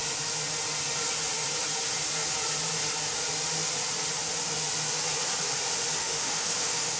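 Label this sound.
drone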